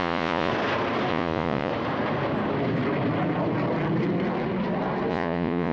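Loud, steady jet noise of a USAF F-16 Fighting Falcon's single engine as it flies by and banks away overhead.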